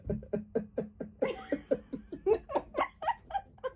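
A man and a woman laughing together in a quick run of short ha-ha pulses. A higher, brighter laugh joins in about one and a half seconds in.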